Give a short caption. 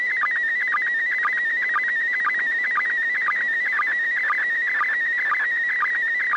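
Slow-scan TV (SSTV, PD120 mode) audio from the International Space Station received on a 145.800 MHz FM receiver.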